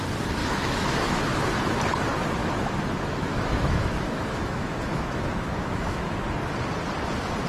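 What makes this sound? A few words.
waves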